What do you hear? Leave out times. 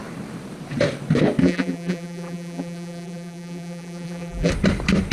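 A serving spoon knocking and scraping against a cooking pot while rice is spooned in layers.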